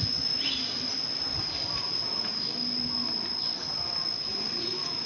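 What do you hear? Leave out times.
Steady high-pitched whine of an insect, held at one pitch, over outdoor ambience with a few faint chirps.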